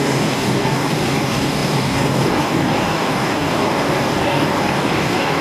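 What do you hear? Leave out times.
Aircraft engines running on a carrier flight deck, a steady, loud, unbroken noise.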